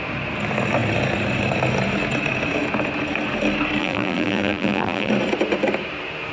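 Scribing dividers dragged along a bumpy textured drywall: rough scraping with many small clicks as the point catches on the texture, busiest just before it stops about five and a half seconds in.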